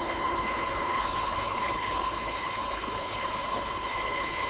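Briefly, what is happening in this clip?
Fire truck's engine and water pump running steadily, with a constant high whine over the engine drone.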